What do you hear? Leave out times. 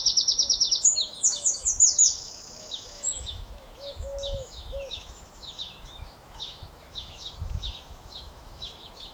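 Several songbirds singing faintly, with high, fast trills and chirps, and a lower short call repeated now and then.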